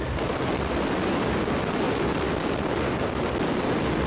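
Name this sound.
firecrackers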